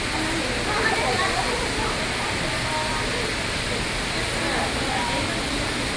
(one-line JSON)
{"title": "Pingxi District, New Taipei City - Waterfall", "date": "2012-11-13 14:36:00", "latitude": "25.05", "longitude": "121.79", "altitude": "185", "timezone": "Asia/Taipei"}